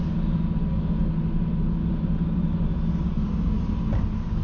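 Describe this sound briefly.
John Deere 180G excavator's diesel engine running steadily, heard from inside the cab, with a faint steady high tone over the low rumble.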